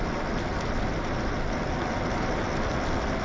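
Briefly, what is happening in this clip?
Lyric Graffiti e-bike being ridden along a wet street: a steady rush of wind on the microphone mixed with tyre noise on the wet pavement.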